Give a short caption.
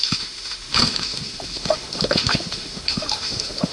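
Underwater sound through a diving camera: a steady high whine under scattered crackling and bubbling.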